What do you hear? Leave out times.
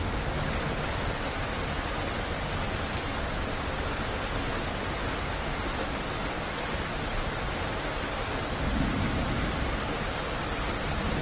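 Heavy rain falling steadily.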